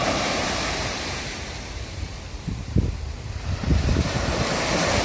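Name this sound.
ocean waves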